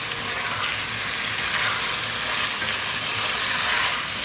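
Chopped green tomatoes and spices frying in hot oil in a pot, giving a steady sizzle, while a wooden spatula stirs and scrapes through them.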